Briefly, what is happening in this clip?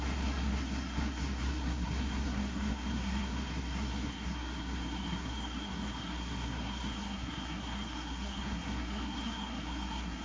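Procharged Pontiac G8 GT's 6.0-litre V8 idling steadily.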